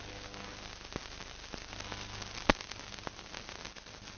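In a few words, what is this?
film noise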